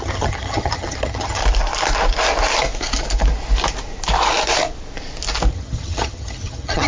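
Plastic shrink wrap crinkling and tearing as a sealed trading-card box is unwrapped and opened, then foil card packs rustling as they are lifted out and set on the table. Irregular crackly bursts, busiest in the first few seconds.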